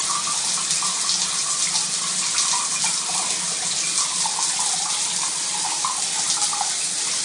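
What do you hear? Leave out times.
Bathroom tap running in a steady stream into the basin, with small irregular splashes as a cat laps at the water with its tongue.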